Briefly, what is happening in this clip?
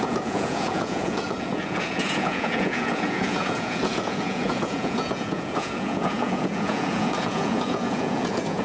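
Railway passenger coaches rolling past, their wheels clattering over the rail joints in a steady run of clicks over a continuous rumble.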